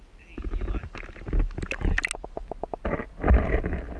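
Muffled knocks, clicks and water rushing picked up by a waterproof camera being moved about underwater among creek rocks, with a quick run of clicks in the middle and a heavier thump about three and a half seconds in.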